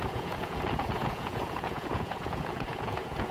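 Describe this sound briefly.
Honda motor scooter riding in town traffic: steady engine running with road and wind noise.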